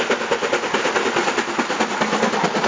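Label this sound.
steam train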